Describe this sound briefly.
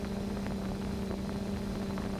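Quadcopter drone's propellers and motors humming steadily while it hovers, a constant low drone with a faint high whine above it.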